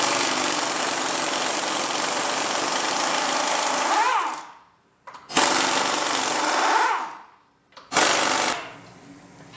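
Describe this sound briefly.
Pneumatic impact wrench hammering the wheel nuts off a John Deere 6300 tractor wheel, in four bursts that each fade out; the last burst is short.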